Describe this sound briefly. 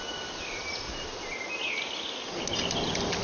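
Riverbank ambience: small birds calling in short whistled notes now and then.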